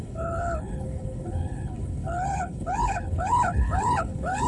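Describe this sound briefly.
Baby macaque calling: high, arching coos, a few spaced apart.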